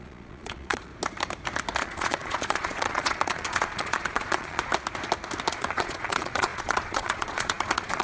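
Audience applauding: a few claps about half a second in that quickly build into dense, steady clapping from many hands.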